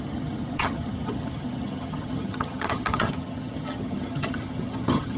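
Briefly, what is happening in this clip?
Wire cutters snipping red-and-black two-conductor wire, with handling of the wire: a handful of sharp clicks and snaps.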